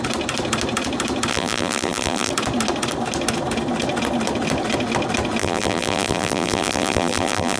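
Computerised domestic sewing machine stitching steadily with small stitches as a quilt is guided under the needle, each needle stroke giving a sharp tick, several a second, over the motor's steady hum.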